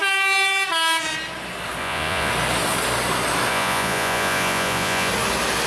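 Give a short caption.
Heavy trucks' diesel engines running steadily as the trucks pull out.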